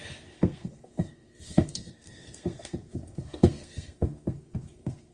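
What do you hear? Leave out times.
A hand utensil beating lumpy cream cheese and strawberry batter in a stainless steel mixing bowl, knocking and clinking against the metal.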